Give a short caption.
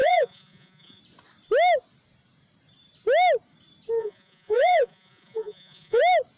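Cuckoo-dove (uncal) calling.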